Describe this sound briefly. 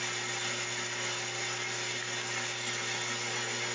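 Band saw running steadily while it makes a series of crosscuts in wood.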